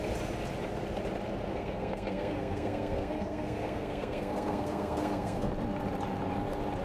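Snowmobile engine running steadily under way as the sled crosses bumpy, snowy ground, heard from the rider's seat.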